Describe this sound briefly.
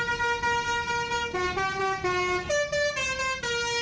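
A bus's Basuri telolet horn playing a quick multi-note tune.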